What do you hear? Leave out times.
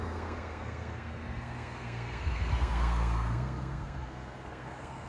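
Road traffic: cars passing on the street.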